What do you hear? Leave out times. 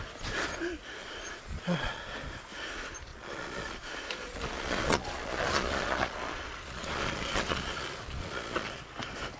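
Mountain bike riding fast down a rough dirt trail: a steady rumble of tyres and air over the camera, with constant clicks, knocks and rattles from the bike jolting over roots and rocks.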